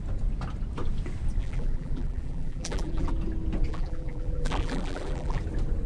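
Water splashing and dripping aboard a small boat, with scattered clicks and knocks of handling and a steady rumble of wind on the microphone. A faint steady hum joins from about two and a half seconds in and stops about a second before the end.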